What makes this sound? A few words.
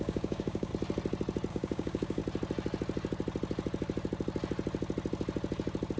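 circular saw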